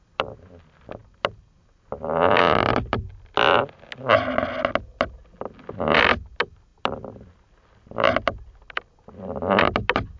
workum, het zool: marina - the city, the country & me: marina, sailboat, belaying pin
wooden belaying pin of a sailboat, contact mic recording
the city, the country & me: august 2, 2012